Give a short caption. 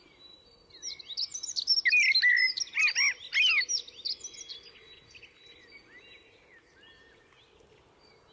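Eurasian blackbird singing at night.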